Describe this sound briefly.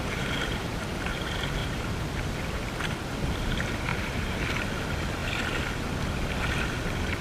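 Steady wind buffeting the microphone while small wind-driven waves lap against the rocky shore.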